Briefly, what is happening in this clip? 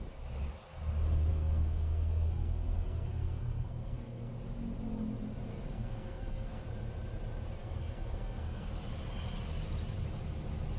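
Truck engine running steadily as heard from inside the cab on the move.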